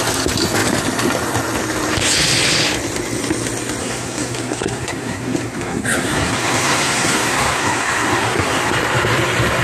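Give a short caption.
Model train running on sectional track: a steady low motor hum with scattered clicks and a few short hisses.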